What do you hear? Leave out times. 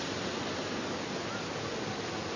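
Water rushing steadily over the small terraced travertine cascades of Havasu Creek: a constant, even rush of falling water.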